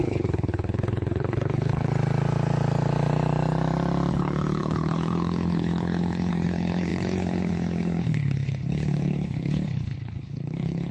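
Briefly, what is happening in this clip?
Quad ATV engine being ridden hard.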